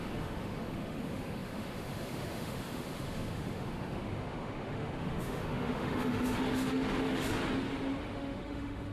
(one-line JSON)
{"title": "hochdahl, bahnhof, gleis", "date": "2008-04-19 10:44:00", "description": "mittags, ein - und abfahrt einer s-bahn, kommunikationen auf dem bahngleis\nproject: :resonanzen - neanderland soundmap nrw: social ambiences/ listen to the people - in & outdoor nearfield recordings", "latitude": "51.22", "longitude": "6.94", "altitude": "137", "timezone": "Europe/Berlin"}